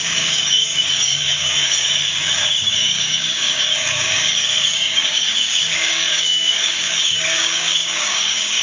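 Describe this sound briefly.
Handheld angle grinder grinding the edge of a round metal plate, a steady high grinding noise.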